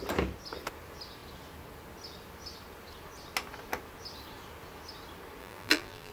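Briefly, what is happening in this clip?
Front-loading washing machine door pushed shut with a sharp knock.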